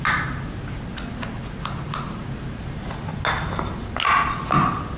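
Plywood parts of a homemade one-way dog clutch clicking and knocking together as they are handled and fitted together: a handful of short, sharp clicks at irregular intervals, the loudest two about four seconds in.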